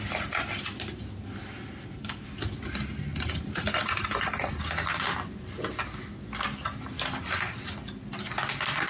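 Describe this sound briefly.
Origami paper that was already folded into an earlier model being handled and creased by fingers on a wooden tabletop.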